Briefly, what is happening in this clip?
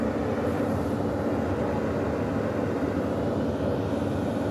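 Hyundai 215L crawler excavator's diesel engine running at a steady pitch, a constant low drone.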